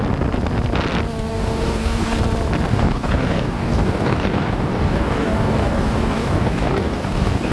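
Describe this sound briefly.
A DJI Phantom quadcopter's motors and propellers running, heard on board with wind on the microphone. It is a steady hum whose pitch wavers and shifts a few times as the drone moves.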